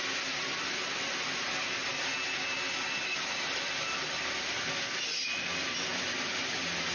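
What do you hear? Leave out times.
Sawmill band saw resawing red meranti boards, the blade running steadily through the timber with a loud, even noise.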